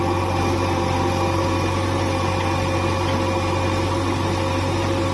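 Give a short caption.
JCB backhoe loader's diesel engine running steadily under hydraulic load as the backhoe digs soil and dumps it into a trailer, with a few clunks now and then.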